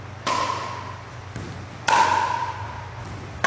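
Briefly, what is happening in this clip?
Pickleball rally: four sharp pops of paddles striking the plastic ball, each with a brief ringing ping.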